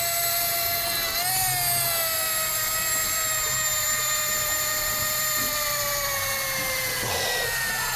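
Fishing reel spool whining as line pays out into deep water, the whine slowly falling in pitch with a brief wobble about one and a half seconds in, over a steady low hum.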